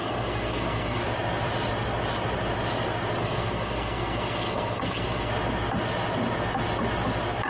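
A steady mechanical hum runs throughout. Over it, light handling noises come from oiling an oak board with a rag: soft rubbing, then a few sharp clicks and knocks in the second half, the loudest near the end.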